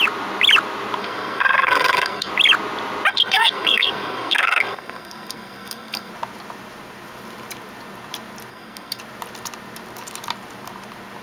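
Budgerigar chattering close up: a quick run of sharp gliding chirps and short warbled calls. About four and a half seconds in it stops suddenly, leaving only faint scattered taps and clicks.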